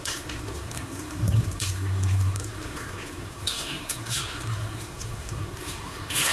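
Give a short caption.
Thick tomato gravy simmering in a pan, giving faint, irregular pops and drips as bubbles break, while a thin stream of fresh cream is poured in.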